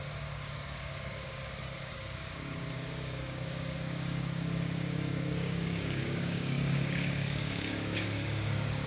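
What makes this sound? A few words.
engine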